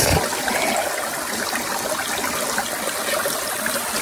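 Shallow creek water trickling steadily, with a short loud burst of noise right at the start.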